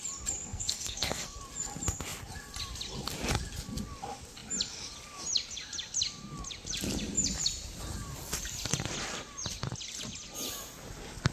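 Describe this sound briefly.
Giant panda cubs scuffling and play-fighting on dry leaves and dirt: rustling and crackling with a few short animal calls.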